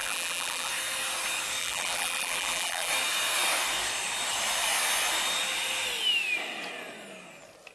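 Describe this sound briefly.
Handheld stick vacuum cleaner running steadily with a high motor whine.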